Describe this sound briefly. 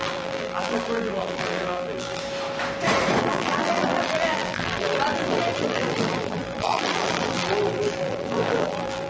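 Bowling alley sounds: about four sharp knocks and crashes from bowling balls landing and rolling on the lanes and hitting pins.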